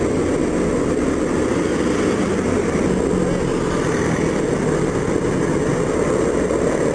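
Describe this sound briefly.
The L-CAT landing catamaran's diesel engines running steadily and loudly as the craft drives in and runs up onto the beach.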